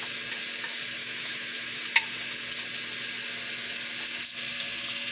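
Pieces of pork fat sizzling steadily in a nonstick wok as they render out their oil. A wooden spatula stirs them, giving a few light taps against the pan.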